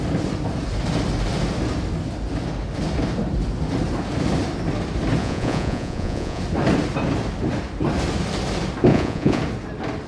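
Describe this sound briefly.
Interior ride noise of a V3A-93 articulated tram in motion: steady low running noise of the motors and wheels on the rails, with repeated clacks and knocks as the wheels pass over the track.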